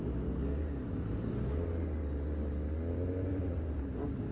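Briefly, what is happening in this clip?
Motorcycle engine running on the move, its pitch rising and falling several times as the revs change.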